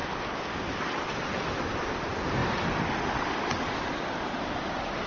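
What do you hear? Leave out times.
Small waves washing in over shallow water at the shoreline, with wind buffeting the microphone. The sound is a steady rush without pauses.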